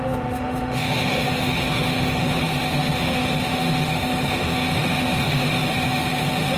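Celtic 14 metal lathe running with a steady machine hum from its spindle drive. About a second in, a steady hissing cutting sound joins as the turning tool engages the metal bar for a very light finishing skin pass.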